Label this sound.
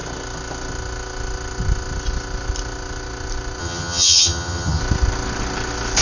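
spray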